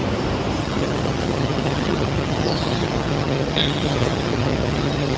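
Steady outdoor rushing noise, even and without any pitch, with two brief high chirps near the middle.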